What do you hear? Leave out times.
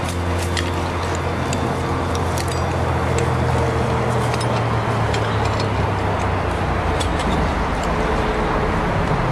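Fire engine diesel engine idling steadily, a low even hum, with scattered light clanks of hose couplings and hydrant fittings being handled.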